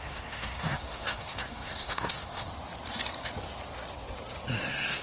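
Footsteps crunching irregularly through dry leaves and grass, mixed with handling knocks as the camera is picked up and carried. A brief pitched sound comes about four and a half seconds in.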